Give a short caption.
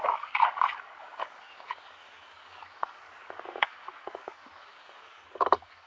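Wet mud squelching and shallow muddy water splashing as feet wade and hands grope through the mud and weeds, in irregular bursts.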